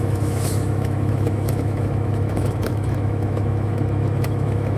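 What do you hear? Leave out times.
Steady engine and road noise of a moving vehicle heard from inside it, a constant low hum.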